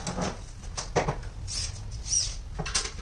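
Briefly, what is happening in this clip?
Scattered knocks, clicks and clunks of hands-on work with PVC duct pipe over a low steady room rumble.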